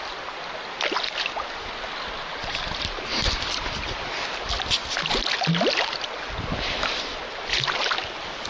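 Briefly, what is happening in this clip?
Stream water splashing and sloshing in irregular bursts as a wild brown trout is handled at the surface of a small stream.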